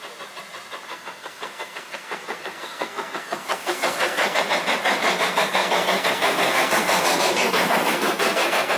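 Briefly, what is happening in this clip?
Steam-hauled train running past close by.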